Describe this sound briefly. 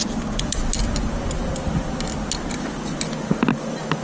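Climbing gear clicking and jangling: carabiners and quickdraws knocking together as the rope is clipped into a quickdraw.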